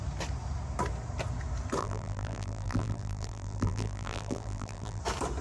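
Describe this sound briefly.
Basketball being dribbled on an exposed-aggregate driveway.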